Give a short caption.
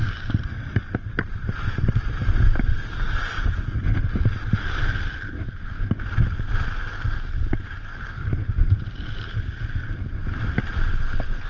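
Skis sliding and scraping over snow on a downhill run, with wind rumbling on the camera's microphone.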